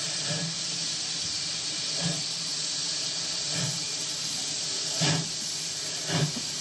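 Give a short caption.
GWR 5700 class pannier tank steam locomotive No. 7754 pulling away with its train.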